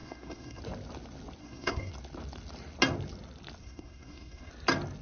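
Butter and brown sugar caramel bubbling in a saucepan while a whisk stirs through it, with three sharp knocks of the whisk against the pan.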